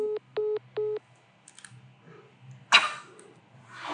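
Mobile phone call-ended tone: three short, evenly spaced beeps of one pitch, the sign that the other party has hung up. About three seconds in comes a short sharp rush of noise, and a softer one near the end.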